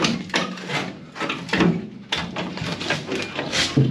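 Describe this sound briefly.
Irregular knocking, clanking and scraping of steel sheet-metal panels as a replacement trunk floor with its wheel tubs is wrestled into a car body, a tight fit where the panel is caught and won't seat.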